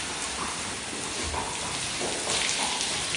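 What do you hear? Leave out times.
Garden hose spray nozzle spraying water onto a horse's coat, with water splashing off onto the wash-stall floor.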